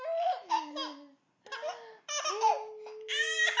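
Baby laughing in several short bouts, ending with a long held high note in the second half.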